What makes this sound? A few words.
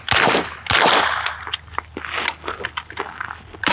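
submachine gun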